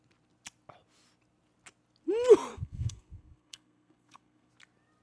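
Close-miked chewing of a mouthful of hot kimchi stew: scattered small wet mouth clicks, with one short vocal cry rising and falling in pitch about two seconds in, a reaction to the food being too hot.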